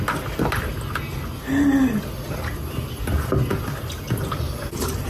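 Soaked wheat grains being scooped by hand from a plastic bowl and dropped into a stainless steel pressure-cooker pot: a wet, watery rustle with scattered light clicks as grains hit the metal.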